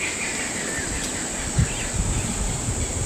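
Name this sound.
insects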